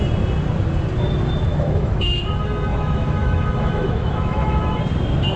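Busy street traffic: a steady rumble of cars and motorbikes passing, with vehicle horns honking, one sharp honk about two seconds in, a longer horn after it, and another short honk near the end.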